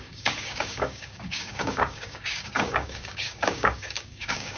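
Pages of a cookbook being turned by hand: a series of faint paper swishes and rubs as a hand sweeps across the pages.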